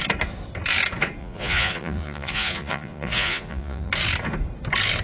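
Torque wrench ratchet clicking in short bursts, about seven strokes at an even pace, as the wrench is swung back and forth tightening a rear axle nut towards its 140 ft-lb spec.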